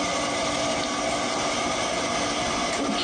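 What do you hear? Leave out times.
Kitchen tap running cold water steadily into a stainless steel sink, an even hiss that holds at one level throughout.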